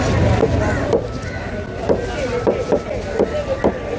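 A heavy curved cleaver chopping emperor fish flesh into chunks on a wooden block: about eight sharp knocks at an uneven pace.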